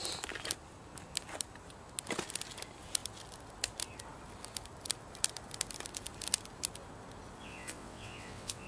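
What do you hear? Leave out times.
Dry grass tinder and pine kindling crackling and snapping in a metal fire pit as they catch and smoulder, with irregular sharp pops and a few longer rustling bursts.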